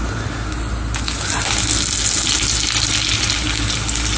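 Tadka of dried red chillies and dal sizzling in hot oil, turning to a much louder crackling sizzle from about a second in as fresh curry leaves hit the oil and spit.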